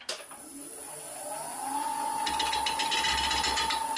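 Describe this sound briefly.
Wood lathe switched on with a click.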